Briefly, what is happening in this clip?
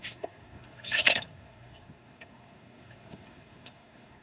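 Silicone spatula stirring and scraping mashed potato in a stainless steel saucepan.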